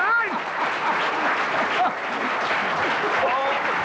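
Studio audience applauding, a dense, steady clatter of clapping with voices calling out over it.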